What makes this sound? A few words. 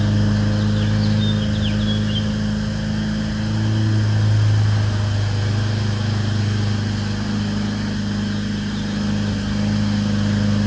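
motor hum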